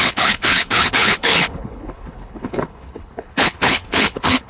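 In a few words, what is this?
ratchet wrench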